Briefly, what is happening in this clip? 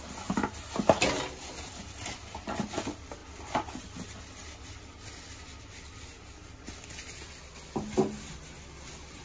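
Plastic bubble wrap and a cardboard box being handled and unwrapped.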